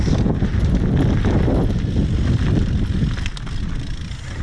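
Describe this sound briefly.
Wind rushing over a helmet camera's microphone on a fast mountain-bike descent of a dirt singletrack, with the Santa Cruz Bronson's tyres rolling over dirt and the bike rattling and clicking over bumps.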